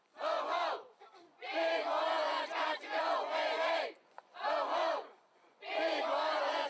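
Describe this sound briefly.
Crowd of protesters chanting a shouted slogan in unison.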